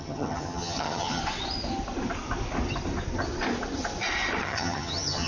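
Escalator running: a steady low rumble with scattered clacks and knocks from the moving steps.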